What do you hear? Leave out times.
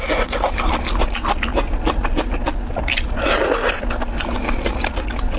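Close-miked eating sounds: wet, clicking chewing of spicy hot-pot food such as lotus-root slices, with chopsticks scraping and rubbing in the plastic tray, over a steady low hum.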